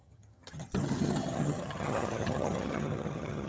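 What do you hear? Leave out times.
Skateboard wheels rolling over a concrete skatepark, broken by repeated sharp clacks and slaps of the board popping and landing.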